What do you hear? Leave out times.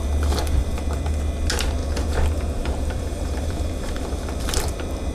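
Low steady hum with a few scattered light clicks and taps.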